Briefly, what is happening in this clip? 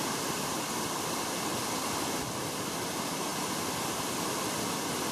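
A waterfall and the cascading mountain stream below it, water rushing steadily over rocks.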